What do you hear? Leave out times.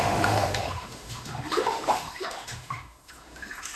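Water in a wooden bathtub rushing and bubbling loudly.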